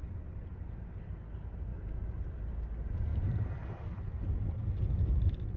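Steady low rumble and road noise of a moving car, swelling and easing a little.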